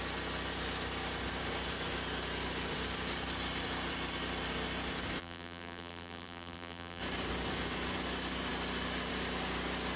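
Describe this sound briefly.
Gasoline engine of a portable bandsaw sawmill running steadily under load as the band blade saws lengthwise through an eastern white pine cant.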